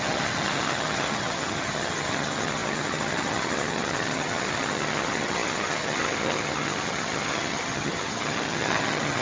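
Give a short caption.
Sea surf breaking and washing over a stony beach: a continuous rush of water that swells and eases gently as the waves come in.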